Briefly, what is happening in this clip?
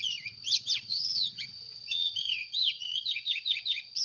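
Oriental magpie-robin singing: a fast, varied run of clear whistles and chirps with short pauses between phrases, over a steady high-pitched whine.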